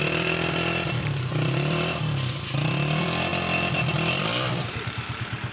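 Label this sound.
motorcycle engine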